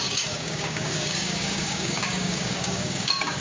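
Busy street bustle: a steady motorcycle engine hum from the lane, with a few sharp metal clinks of a serving spoon on pots and plates.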